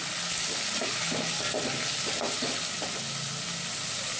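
Chopped onions and tomatoes sizzling in hot oil in a metal pot while a metal spoon stirs them, with a few short scrapes of the spoon against the pot between about one and two and a half seconds in.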